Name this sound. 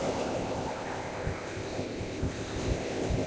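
surf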